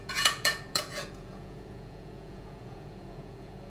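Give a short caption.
A large metal spoon clinking and scraping against an aluminium saucepan as minced chicken salad is mixed and scooped, in two bursts of quick knocks.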